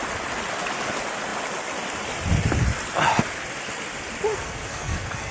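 Creek water rushing steadily over rocks, with wind buffeting the microphone about two seconds in and a short high-pitched sound just after.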